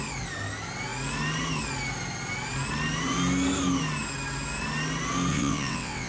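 Electric RC Formula One car's drive revving up and down about three times on the bench, its pitch rising and falling smoothly over a second or two each time. The slow ramps fit launch control holding back the throttle at its maximum delay setting.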